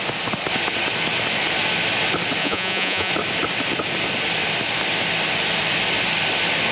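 Vacuum cleaner running, a steady rushing drone that gets louder over the first second and then holds, with light quick ticks during the first few seconds.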